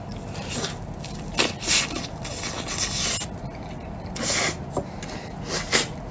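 Close-up eating sounds: a series of short smacks and rubbing noises from chewing and licking maple syrup off the fingers.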